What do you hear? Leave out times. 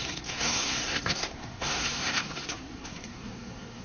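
Clicks and clattering from a storm door's handle and latch.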